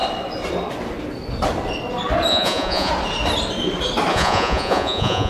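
Athletic shoes squeaking on a sports hall floor in many short, high chirps as badminton players move, with a few sharp knocks that ring on in the large hall.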